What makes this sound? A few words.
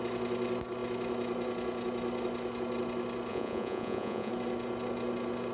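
metal lathe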